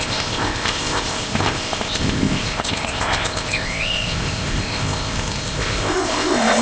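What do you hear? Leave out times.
Biting flies buzzing around a resting lioness, a low hum coming and going, over a steady pulsing chirp of insects with fast high ticking.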